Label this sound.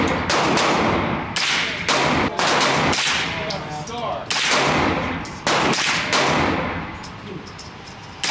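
gunshot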